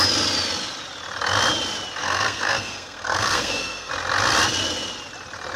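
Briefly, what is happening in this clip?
An engine starting and revving.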